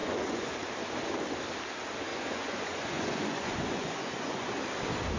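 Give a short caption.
Ocean surf breaking and washing up a sandy beach, a steady rushing wash, with wind gusting on the microphone as low rumbles that come and go.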